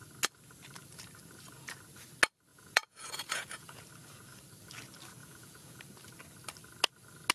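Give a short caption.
A large cleaver chopping raw chicken into pieces on a chopping block.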